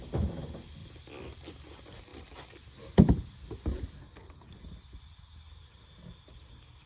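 Steady hiss of compressed air pressurising a 2JZ's cracked eBay intake manifold in a soap-water boost-leak test. A few knocks from handling the parts, the loudest about two and a half seconds in.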